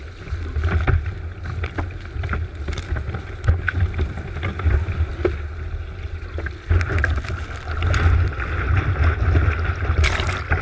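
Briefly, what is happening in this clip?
Wind buffeting a board-mounted GoPro's microphone with a steady low rumble, over water rushing and spraying against a kiteboard as it skims across the surface, with many small sharp ticks of spray.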